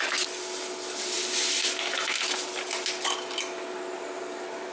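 Dry seasoning shaken and tapped out of a small plastic container into a soup pot: a few crinkles and clicks at first, then rustling shakes and light taps that stop about three and a half seconds in. A faint steady hum sits underneath.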